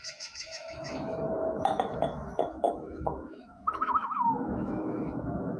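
Several sharp taps and knocks, then a short wavering call from an Aseel rooster about four seconds in.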